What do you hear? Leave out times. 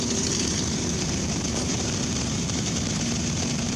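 A procession of motorcycles and scooters riding slowly past at low revs, their engines making a steady, loud, low drone.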